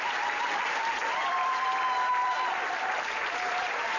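Audience applauding steadily, with a few drawn-out cheers above the clapping.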